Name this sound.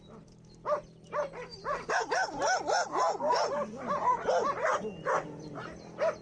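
dog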